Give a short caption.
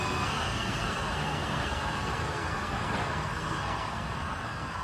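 R160 subway train pulling out of an underground station.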